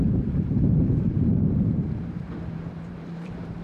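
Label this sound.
wind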